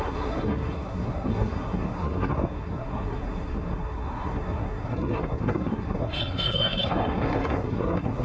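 Wind rumble on the microphone and road noise from a motor scooter riding at speed. About six seconds in there is a short high horn beep in two quick parts.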